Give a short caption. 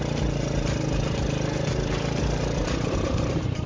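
Motorcycle engine of a payong-payong motorcycle taxi running steadily, heard from on board, with a steady haze of road noise.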